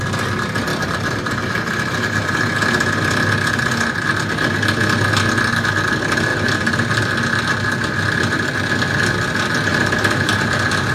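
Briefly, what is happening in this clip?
CNC plate drilling machine's spindle driving an end mill through metal plate.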